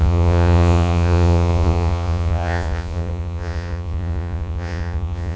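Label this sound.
motorcycle engine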